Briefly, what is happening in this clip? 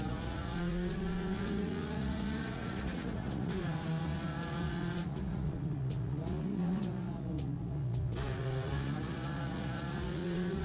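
Competition car's engine revving hard under acceleration.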